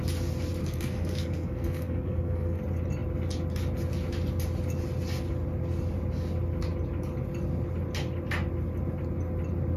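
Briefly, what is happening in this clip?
A cat eating from a ceramic bowl.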